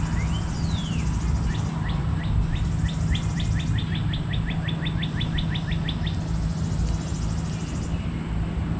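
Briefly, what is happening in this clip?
A songbird singing.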